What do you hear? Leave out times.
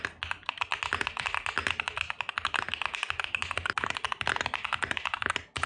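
Fast, continuous typing on a Bakeneko 60 mechanical keyboard with lubed Tecsee linear switches, a POM plate and PBT keycaps: a dense run of key clacks.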